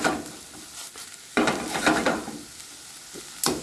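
Diced butternut squash and green beans sautéing in a little chicken stock in a nonstick frying pan, sizzling as they are stirred, with a burst of stirring noise about one and a half seconds in and a short click near the end.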